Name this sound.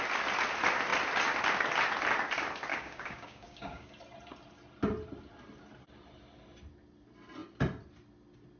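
water tap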